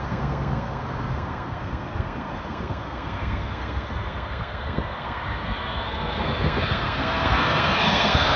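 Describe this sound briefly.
Airbus A380's four turbofan engines passing low overhead on final approach to land.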